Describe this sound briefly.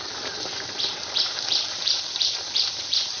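Nimki (flaky fried dough pieces) deep-frying in hot oil in a karahi.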